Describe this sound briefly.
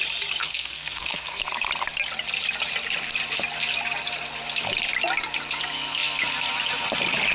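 Underwater sound on a scuba dive: a constant crackle of sharp clicks over a watery hiss.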